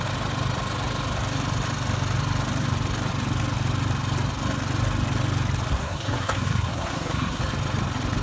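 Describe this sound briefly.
Honda ATV engine running steadily while riding, with wind buffeting the phone's microphone.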